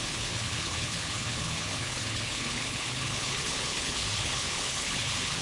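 Diced onions sizzling steadily in hot oil in a cast iron Dutch oven as they caramelize, an even hiss, with a low hum underneath.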